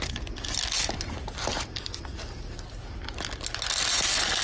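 Dry rabbit feed pellets poured from a scoop bowl into a ceramic feed crock, a rattling rustle in short spills, then a longer pour near the end.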